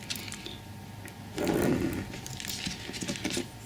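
Workbench handling sounds as a steel rule is lifted off a card roof sheet on a cutting mat: rustles and light knocks, the loudest about one and a half seconds in, followed by a few small clicks.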